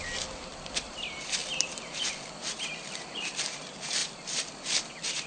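Dry fallen leaves crackling and rustling in short, irregular crunches as leaf litter is pushed aside by hand and dug into, with a few short high chirps in the background.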